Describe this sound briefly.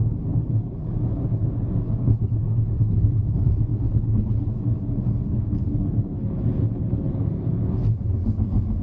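BMW F30 330i's turbocharged four-cylinder engine and tyre noise heard inside the cabin while driving, with a steady low hum and the engine's pitch rising and falling several times as it accelerates and eases off.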